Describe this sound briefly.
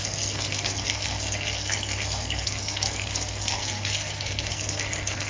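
Homemade tiered tabletop water fountain running: thin streams of water trickling and splashing steadily from bowl to bowl into the basin, fed by a small submersible pump. A low steady hum sits underneath.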